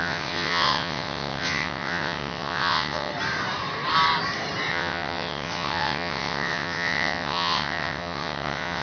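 Geese honking, many short calls one after another at irregular spacing, over a steady background hiss.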